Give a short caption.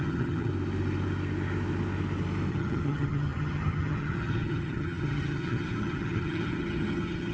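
Demag H185 hydraulic mining shovel's diesel engine running loud and steady while it digs and swings.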